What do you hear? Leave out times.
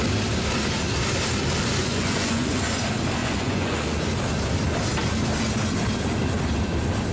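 Loaded open-top coal hopper cars rolling past: a steady rumble and rattle of steel wheels on the rails.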